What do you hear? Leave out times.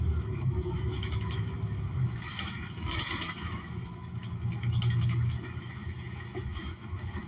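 Inside a New Flyer XN40 city bus under way: its Cummins Westport ISL G natural-gas engine running with a steady low rumble, and the cabin rattling and clunking several times over the road.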